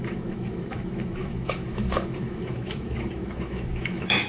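Forks picking meat out of cooked king crab claw shells and touching the plates: scattered light clicks and taps, with one sharper click near the end.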